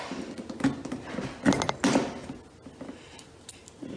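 Hands handling craft materials at a table: light rustling and a quick cluster of sharp clicks about two seconds in.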